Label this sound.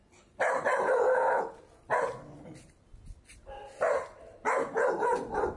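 dog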